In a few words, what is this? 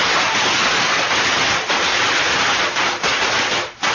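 firecrackers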